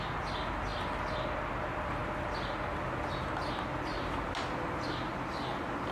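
A single sharp metallic click, a little past two-thirds of the way through, as the pulley gear is worked onto its shaft in the underside of a Singer Stylist 522 sewing machine. Steady background hiss throughout, with faint, repeated high chirps.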